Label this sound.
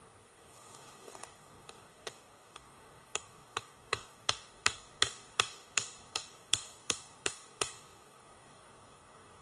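chopping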